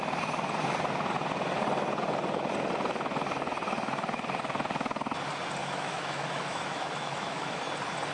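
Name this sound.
helicopter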